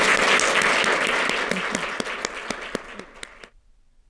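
Audience applauding, with a few sharp individual claps standing out. It dies away and then cuts off abruptly about three and a half seconds in.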